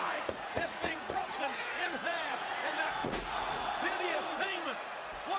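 Heavy thuds of bodies hitting a wrestling ring's mat, a few around half a second in and the loudest about three seconds in, under shouting voices and arena crowd noise.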